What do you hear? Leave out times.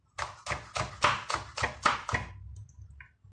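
Chef's knife slicing long green chilies on a wooden cutting board.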